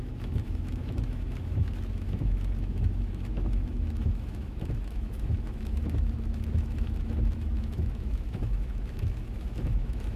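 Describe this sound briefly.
Heavy rain pattering on a car's roof and windscreen, heard from inside the cabin over a constant low rumble from the car.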